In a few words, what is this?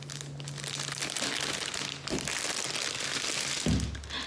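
plastic bag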